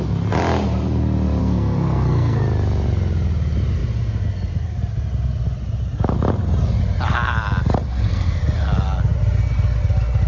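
Harley-Davidson Road Glide's V-twin engine running loud as the motorcycle rides up and pulls in, the revs falling over the first few seconds as it slows, then throbbing at low revs.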